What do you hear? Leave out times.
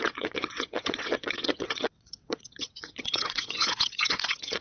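A person chewing and crunching spicy seafood, octopus tentacles among it, played back sped up.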